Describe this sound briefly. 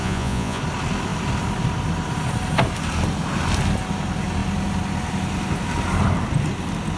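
CAT 428F backhoe loader's diesel engine running under load while the backhoe works, with a few knocks.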